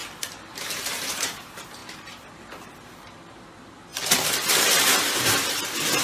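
Paper bag crinkling and rustling, with light irregular taps, as a cat wriggles out of it on a wooden floor. The rustling grows louder about two-thirds of the way through.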